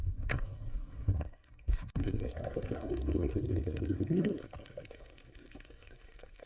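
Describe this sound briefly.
Underwater sound around a diver's camera.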